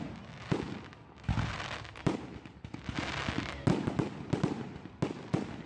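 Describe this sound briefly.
Aerial firework shells bursting overhead.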